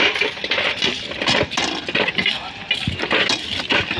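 Crushed-stone railway ballast clinking and grating as long iron bars are worked into it by hand to loosen and clean the stones. The strikes are sharp and irregular, a few each second.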